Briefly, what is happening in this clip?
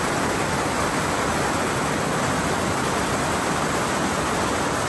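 Mountain creek rushing over granite boulders in cascades and a small waterfall.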